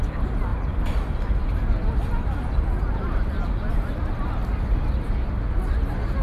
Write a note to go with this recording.
In the park plaza, Tourists from all over, Office workers lunch break, Binaural recording, Zoom H6+ Soundman OKM II